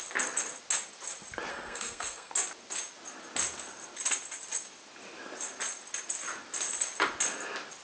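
A wand cat toy with a small ball tapped and dragged over the floor and rugs during play: scattered taps and scraping with bursts of light jingling, and a few sharp knocks.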